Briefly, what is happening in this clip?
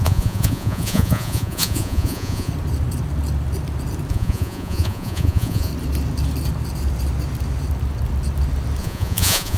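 A few sharp clicks and knocks of a glass wine bottle being gripped and lifted with a metal tool off a tin-can twig stove, over a steady low rush of a creek.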